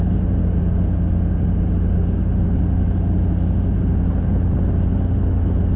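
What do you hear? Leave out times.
Robinson R22 helicopter's piston engine and two-bladed main rotor running steadily while hover-taxiing, heard from the cockpit: a loud, steady low drone.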